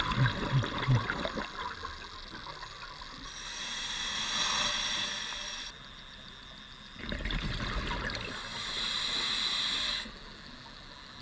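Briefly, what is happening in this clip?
Underwater recording of a scuba diver's breathing.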